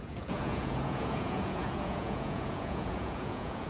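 Steady rumble and rush of a vehicle running, with a low hum, cutting in suddenly about half a second in.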